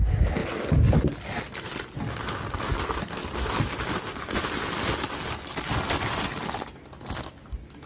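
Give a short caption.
Plastic wrap crinkling as a wrapped juicer filter basket is handled and lifted out of a styrofoam tray.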